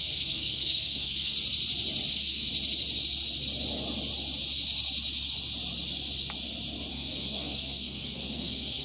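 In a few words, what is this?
hiss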